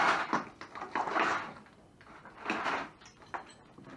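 A VCR being smashed: three crashing impacts of plastic and metal, each with clattering debris, about a second and a half apart, then a sharp knock near the end.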